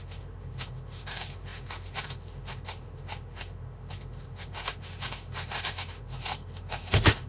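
4x4x4 speed cube turned fast by hand: a rapid stream of plastic clicks and clacks as its layers turn. About seven seconds in comes a loud double thump as the solved cube is put down and both hands slap onto the Speed Stacks timer pads to stop it.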